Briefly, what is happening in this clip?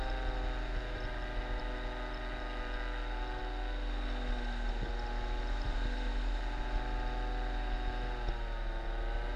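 Paramotor engine and propeller running in flight.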